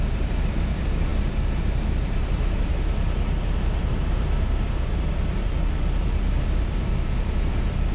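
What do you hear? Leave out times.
Helicopter in flight heard from inside the cabin: a loud, steady drone of engine and rotor, heaviest in the low end, with a few faint steady whining tones above it.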